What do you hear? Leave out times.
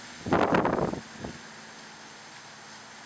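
Red-bellied woodpecker excavating a nest cavity in a dead tree trunk: irregular bursts of rapid pecking and chiselling into the wood.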